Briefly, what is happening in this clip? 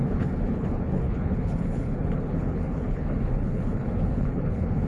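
Steady engine and tyre rumble heard from inside the cabin of a car cruising along a highway.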